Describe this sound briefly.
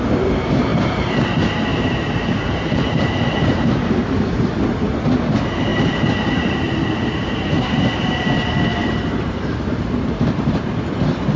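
Long Island Rail Road electric multiple-unit train rolling past, a steady rumble with wheels clicking over rail joints.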